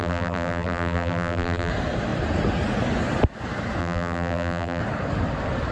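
Steady rushing roar of dense expressway traffic, cars and transport trucks passing below, with wind on the microphone. A click and a brief drop about three seconds in, where the sound is cut.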